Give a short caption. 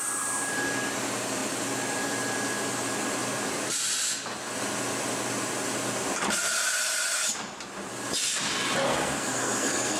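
Matsuura RA-1 CNC vertical machining center running through its cycle: a steady machine hiss and whir, broken several times by sudden stops, starts and clunks.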